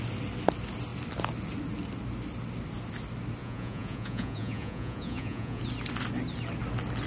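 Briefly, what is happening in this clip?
Outdoor background: a steady low hum, as of distant traffic or machinery, with light wind on the microphone. A few faint high chirps sweep downward, and there are a few sharp clicks.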